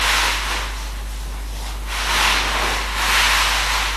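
Large watercolour brush swept over wet cold-pressed watercolour paper: four soft swishes, each under a second long, about a second apart.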